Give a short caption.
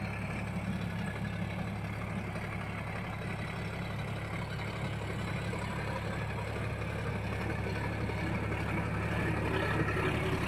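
Sonalika DI 35 tractor's diesel engine running steadily under load while it drives a rotavator through the soil.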